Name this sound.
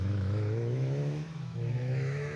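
car engine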